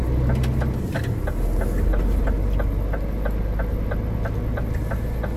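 Semi truck's diesel engine running, heard inside the cab, with the turn-signal indicator ticking evenly about two to three times a second.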